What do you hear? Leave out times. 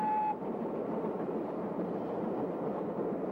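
Great Western steam locomotive hauling a passenger train, running with a steady rumble of exhaust and wheels. Its whistle sounds two long blasts.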